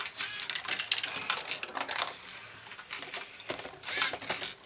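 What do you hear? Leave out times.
LEGO Great Ball Contraption module running: a rapid, uneven clatter of plastic bricks and mechanism parts clicking and rattling.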